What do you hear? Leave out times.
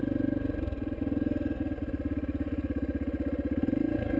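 Yamaha TTR230 dirt bike's four-stroke single engine heard from onboard, revving up through the gears as it pulls away.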